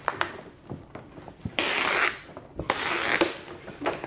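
Backing liner being peeled off a vinyl wrap film, crinkling and crackling with scattered clicks, and a louder rasp about two seconds in that lasts half a second, with a weaker one shortly after.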